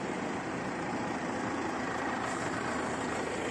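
Steady drone of a diesel engine running in a large workshop hall.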